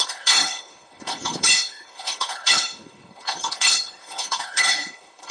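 Railroad wigwag crossing signal in operation, its bell clanging in short clusters of strikes about once a second as the red-lit banner swings back and forth.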